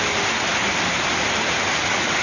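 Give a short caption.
Tall waterfall and the rocky cascade below it, water pouring and splashing over stone in a steady, even rush.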